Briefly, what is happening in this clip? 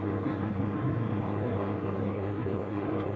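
GoldenPass Panoramic electric train running on the track, heard from the front passenger seats inside the car: a steady hum of motors and wheels over an even rolling noise, with a few faint ticks.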